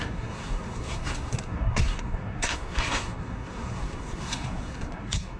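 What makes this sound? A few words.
knocks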